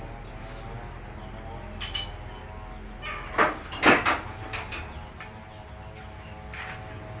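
Several sharp metallic clinks and taps of tools and parts, spread irregularly, the loudest a little past the middle, over a faint steady low hum.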